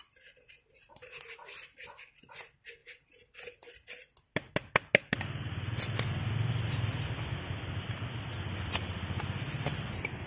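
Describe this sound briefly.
Machete chopping and splitting green bamboo: a long run of sharp, irregular cracks and knocks, with the tearing of the fibres as strips split away.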